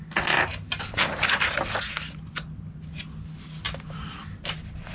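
Pages of a 1930s paper magazine being turned by hand: paper rustling and crinkling over the first two seconds or so, with a few light clicks of handling, then softer rustles.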